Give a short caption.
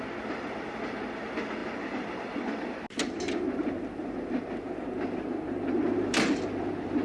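Passenger train running, its steady rumble heard from inside the carriage, with a few sharp clicks.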